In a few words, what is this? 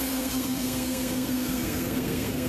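freight train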